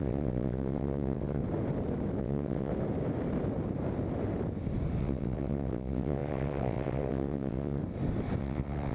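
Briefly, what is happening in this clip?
Wind rushing over the microphone of a weight-shift ultralight trike on a low approach, with its engine running underneath.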